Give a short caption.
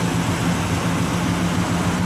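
1965 Pontiac GTO's big-block 428 V8 running at a steady idle.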